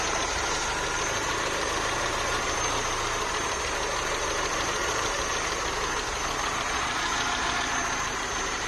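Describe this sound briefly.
Citroën BX 14's four-cylinder 'suitcase' engine idling steadily, left running with the coolant cap off while air is bled from the cooling system.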